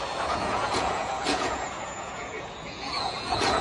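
Gen3 Formula E electric race cars passing through a corner, a high electric-motor whine rising and fading as they go by, over spectators' chatter. A sharp click about one and a half seconds in.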